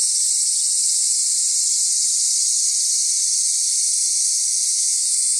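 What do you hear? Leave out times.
Steady, even high-pitched hiss with no low sound under it.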